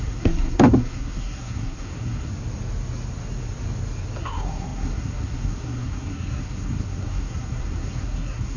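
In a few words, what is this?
hum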